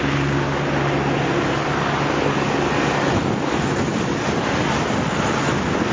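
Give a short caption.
A Eurocopter EC145 helicopter's rotor and twin turbine engines running at the helipad and lifting off.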